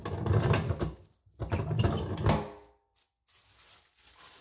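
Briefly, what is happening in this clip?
A metal tortilla press being worked by hand.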